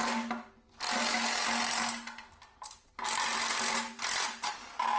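Cordless power tool spinning a 10 mm socket in three runs of about a second each, running out the oil pan bolts on a Hyundai Sonata 2.4 GDI engine.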